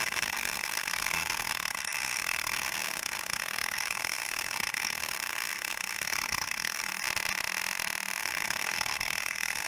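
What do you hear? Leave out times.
MIG welding arc on a steel snowmobile ski.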